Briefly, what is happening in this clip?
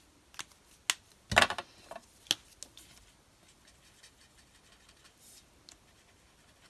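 Handling sounds while colouring small die-cut card pieces with an alcohol marker.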